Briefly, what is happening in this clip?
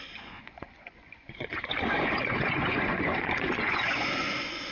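Scuba diver breathing through a regulator.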